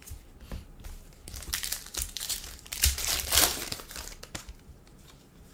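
2019-20 Panini Contenders basketball cards being flipped through by hand, faint rustling and flicking as the cards slide over one another, loudest about three seconds in.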